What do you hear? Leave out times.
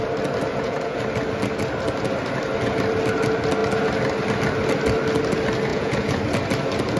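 MTH model freight train rolling past.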